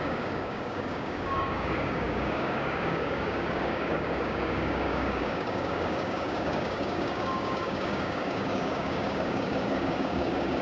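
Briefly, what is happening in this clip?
Steady, dense machinery din of a factory assembly floor.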